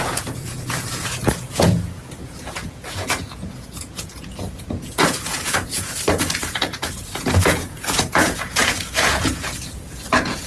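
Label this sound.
shredded paper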